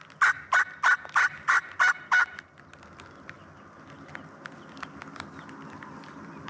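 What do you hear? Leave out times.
Turkey yelps.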